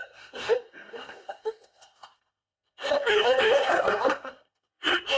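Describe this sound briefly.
A young man laughing in fits.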